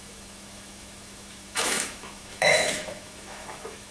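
A sip of red wine slurped with air drawn through it, a short hiss, then a louder sharp knock with a brief ring as the wine glass is set down.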